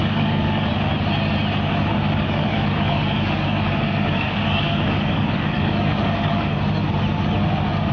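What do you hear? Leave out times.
Heavy construction machinery engine running steadily: a constant low drone that neither rises nor falls, with voices faintly underneath.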